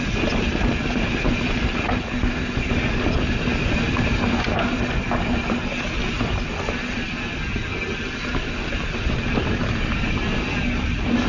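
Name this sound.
bicycle freehub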